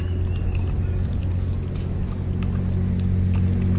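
A dog chewing and lapping its food from a plastic tray, faint wet clicks over a steady low mechanical hum, with a few short bird chirps early on.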